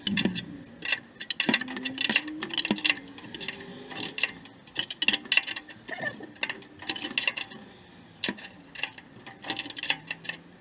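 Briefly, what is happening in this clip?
Rapid, irregular metallic clicking and tapping as flex water connectors are handled and fitted onto the threaded fittings at the top of a water heater.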